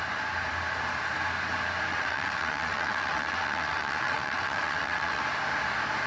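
Magic Wand Nexus touch-free automatic car wash running through its clear coat protectant wax stage: a steady hiss of spraying and machine noise, with a low hum that eases off about four and a half seconds in.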